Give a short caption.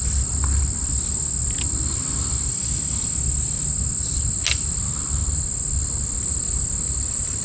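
Steady high-pitched insect drone over a low rumble, with two sharp clicks along the way.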